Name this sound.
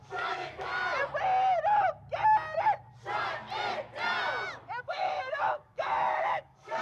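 whooping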